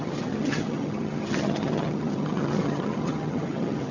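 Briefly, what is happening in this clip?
Steady noise of a river passenger boat under way, its engine and water rushing alongside the hull, with a few short sharp clicks scattered through it.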